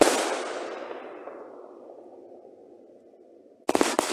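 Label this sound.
fireworks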